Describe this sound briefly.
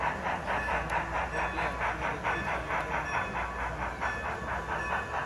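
Sound-equipped HO scale model of Strasburg No. 90 steam locomotive running, its sound decoder giving a rapid, even steam chuff through the model's small speaker.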